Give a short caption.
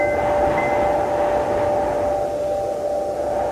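Wind blowing in gusts.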